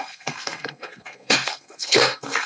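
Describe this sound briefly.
Hands rustling and crinkling a trading-card pack's foil wrapper.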